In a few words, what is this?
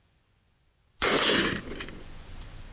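gunshot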